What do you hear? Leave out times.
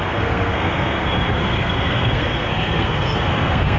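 Boeing 777 jet airliner on landing approach.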